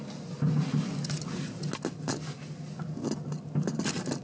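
Fireworks going off over the bay: a few dull booms and several sharp cracks at uneven intervals.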